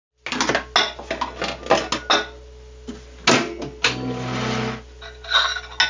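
Microwave oven being worked by hand: a run of clicks and knocks from its door and a plate, then a brief steady hum of the oven running about four seconds in.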